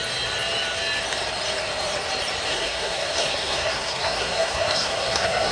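Battery-powered toy Christmas train running on plastic track, its motor and wheels giving a steady whine that grows louder as the locomotive comes closer.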